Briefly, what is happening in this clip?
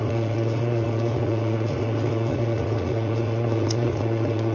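Steady low electrical hum with fainter steady tones above it, and a few faint, scattered small clicks.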